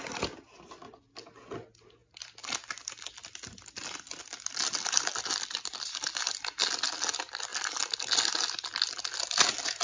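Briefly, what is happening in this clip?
Cardboard and packaging tearing and crinkling as a trading-card hanger box is opened and its cards pulled out.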